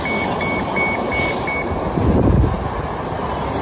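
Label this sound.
bus beeper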